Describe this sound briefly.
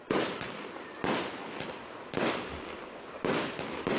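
A firework battery firing a rapid sequence of shots.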